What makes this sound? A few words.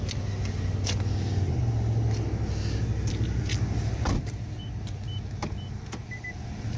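car door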